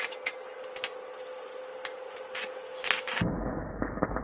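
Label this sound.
arc welder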